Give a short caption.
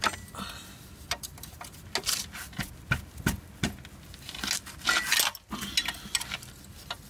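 A 19 mm wrench clinking against a nut rusted fast onto the anchor pin of a UAZ drum brake as the nut is worked loose: irregular sharp metallic clicks and knocks.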